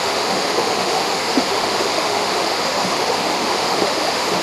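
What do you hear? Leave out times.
Running water of a stream below a waterfall, rushing steadily and evenly without a break.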